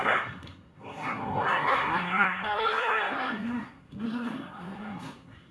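Shiba Inu dogs play-fighting, growling and barking, with one long, wavering vocal in the middle that rises in pitch before falling back.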